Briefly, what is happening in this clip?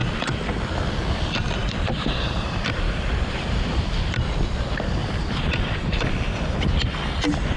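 Classic cross-country skis (Fischer Twin Skin) sliding and scraping over thin, trampled snow on a paved path.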